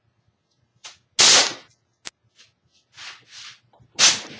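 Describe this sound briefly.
Rubber mallet blows on a plaster mould, struck to knock a stuck cast plug loose: scattered knocks.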